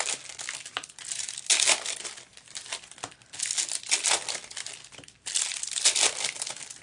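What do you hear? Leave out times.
Foil-lined wrappers of 2023 Topps Chrome Cosmic baseball card packs crinkling and tearing as packs are ripped open and handled.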